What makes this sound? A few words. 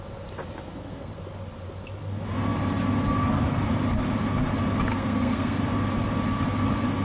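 diesel heater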